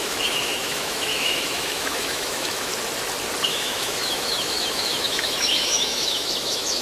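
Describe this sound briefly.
Steady rush of a flowing stream.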